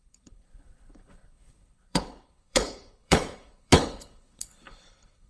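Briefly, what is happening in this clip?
Ball-peen hammer striking a punch to drive a bearing out of a Razor MX650 electric motor's aluminium end cap.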